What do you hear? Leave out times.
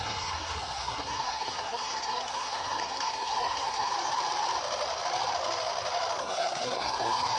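Electric drive motor and gearbox of a homemade 1/10-scale RC dump truck whining as it drives loaded with mangoes, the pitch wavering with the load.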